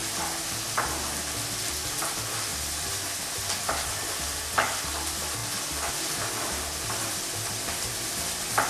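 Chicken breast pieces sizzling steadily in hot oil in a frying pan, with a handful of irregular sharp knocks from a knife dicing bell peppers on a wooden cutting board.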